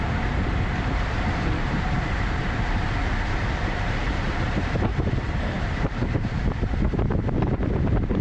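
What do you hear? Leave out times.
Steady, loud wind rush buffeting the microphone of a camera on a moving road bicycle.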